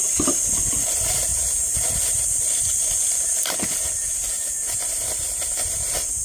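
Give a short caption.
Steady high-pitched hiss of insects in the surrounding trees, with a couple of faint clicks and rustles from plastic-wrapped tripod parts being handled.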